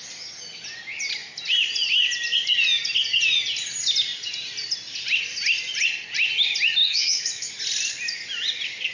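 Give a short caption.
Many birds chirping and singing at once: a dense chorus of quick, high, overlapping calls.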